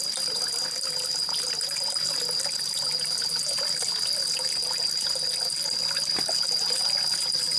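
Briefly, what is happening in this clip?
Rapid chirping of insects and birds over a steady high-pitched insect drone.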